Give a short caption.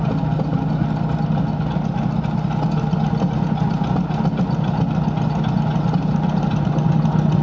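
A steady, engine-like drone that starts suddenly and runs on evenly.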